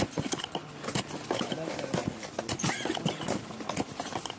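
A wooden rod knocking discs down into the cardboard tubes of a sky-shot firework cake: sharp, hollow, irregular knocks, one or two a second.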